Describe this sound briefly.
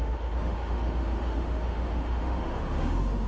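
Loud heavy diesel engine of earthmoving machinery running continuously with a deep rumble.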